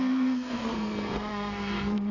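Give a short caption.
Race car engine running at high revs as it climbs the hill, its note held steady and dipping slightly a few times.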